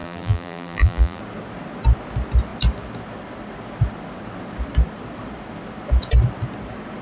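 Keystrokes on a computer keyboard typing text: irregular sharp clicks in short clusters with pauses between, some keys landing with a low thud.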